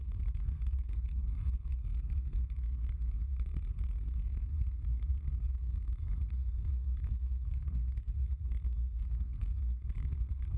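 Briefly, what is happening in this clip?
Wind buffeting a camera microphone on a fast road-bike descent: a loud, steady low rumble, with a fainter hiss above it.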